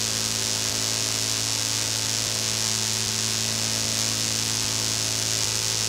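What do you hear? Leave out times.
Broadcast dead air recorded on VHS: a steady low electrical hum with a ladder of fainter higher tones above it, under a constant bright hiss.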